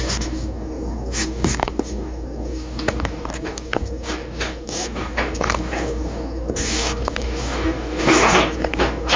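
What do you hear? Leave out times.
Black marker drawing on a sheet of paper: a run of short, separate pen strokes over a faint steady hum.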